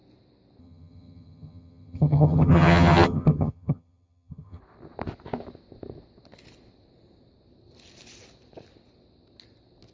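Handling noise: a loud rustling crackle about two seconds in, a moment of dead silence, then scattered light scrapes and taps as a cardboard sheet and plastic toy figures are moved about.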